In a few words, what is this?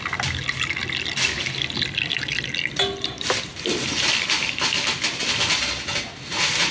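pouring water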